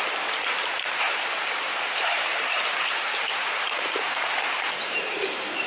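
Close-up eating sounds: wet chewing clicks and lip smacks, about two a second, over a steady hiss. Near the end comes drinking from a husked coconut.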